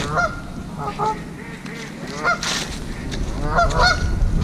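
A flock of Canada geese honking on the water, the calls coming in scattered bunches with a lull around the middle.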